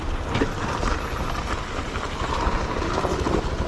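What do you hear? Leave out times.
Royal Enfield Himalayan's single-cylinder engine running low as the motorcycle rolls down a rough off-road trail, with scattered knocks and rattles as the wheels go over stones.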